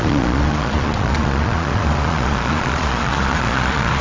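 Street traffic: a steady low rumble of cars on the road.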